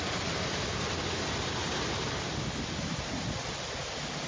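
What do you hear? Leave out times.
Snowmelt mountain creek rushing and splashing over rocks.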